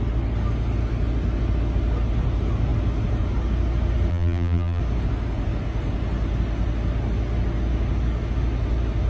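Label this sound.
semi truck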